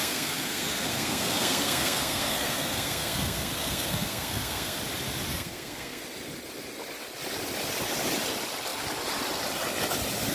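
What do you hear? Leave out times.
Small sea waves breaking at the shoreline and washing up the beach. The surf swells and eases with each wave.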